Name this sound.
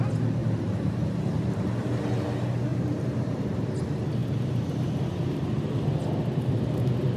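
engine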